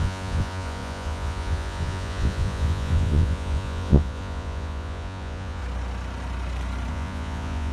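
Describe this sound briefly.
A 1996 Daihatsu Hijet van's small twin-cam three-cylinder engine idling steadily.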